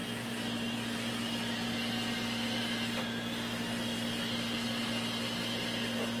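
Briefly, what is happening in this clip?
Steady hum of a running electric motor, with a thin high whine above it.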